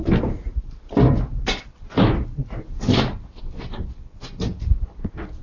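A sharp knock at the start, then a string of knocks and thuds about once a second: footsteps and bumps against the metal floor and fittings of a diesel locomotive's engine room.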